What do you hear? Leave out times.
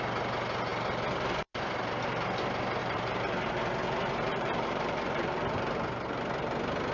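A few faint scattered sounds.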